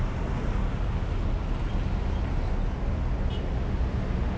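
Road traffic at a busy junction: a steady low rumble of engines and tyres from cars, minibuses and lorries creeping past.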